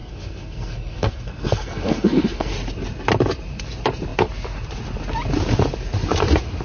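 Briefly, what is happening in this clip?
Irregular clicks, knocks and rustles of close handling over a steady low hum.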